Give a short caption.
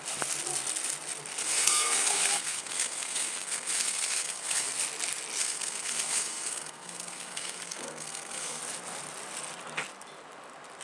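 Kitchen knife chopping and scraping strawberry chocolate into small pieces on a cutting board.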